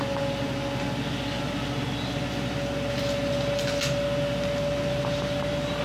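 Steady machine hum with a constant mid-pitched tone, broken only by a few faint light taps and a brief scrape about four seconds in.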